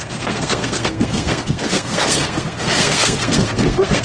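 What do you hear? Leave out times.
Cardboard box being opened and a large foam packing block slid out of it: rustling and scraping with a string of sharp knocks and cardboard creaks.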